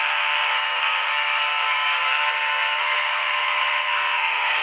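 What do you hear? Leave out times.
STIHL 070 chainsaw, a large two-stroke, running near full throttle while cutting lengthwise through a merbau hardwood log.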